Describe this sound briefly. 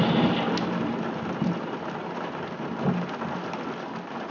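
Steady heavy rain during a thunderstorm.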